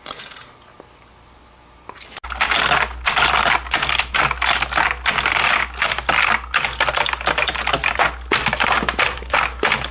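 After a quiet couple of seconds, the keys of a Razer keyboard click and clatter rapidly and irregularly as a blob of cleaning gel is pressed and dabbed across them.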